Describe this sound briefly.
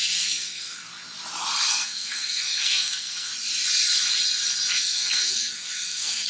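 Shrill insect chorus.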